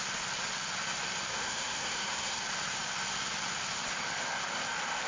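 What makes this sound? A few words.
forage chopper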